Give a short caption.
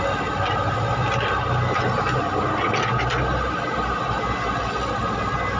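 Caterpillar tracked excavator's diesel engine running steadily as it digs and loads earth, with a few sharp clanks from the bucket and boom.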